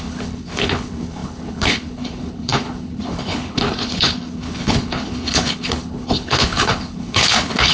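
Plastic Blu-ray case and clear plastic wrapping being handled: irregular sharp clicks and crinkles, with a busier run of them near the end.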